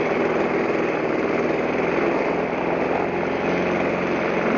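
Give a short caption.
Walk-behind gasoline push mower running steadily while cutting grass, its small single-cylinder engine holding a constant note under load.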